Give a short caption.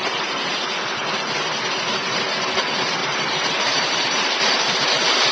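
Lionel model freight train running on the layout.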